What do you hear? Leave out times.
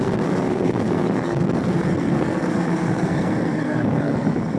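Quad (ATV) engine running steadily at road speed.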